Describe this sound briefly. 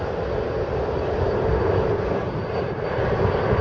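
Boeing 777-300's twin jet engines running at takeoff power through the takeoff roll, lift-off and climb-out.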